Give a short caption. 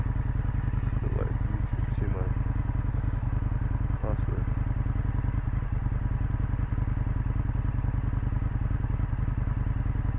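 Indian FTR1200's V-twin engine idling steadily at standstill, a low even rumble with no change in pitch.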